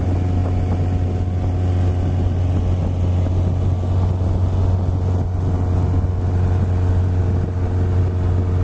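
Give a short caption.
Long-tail boat's engine running steadily at cruising speed, a loud constant drone with a deep hum, over the rush of water and spray along the hull.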